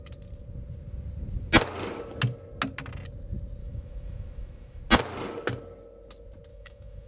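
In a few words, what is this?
pistol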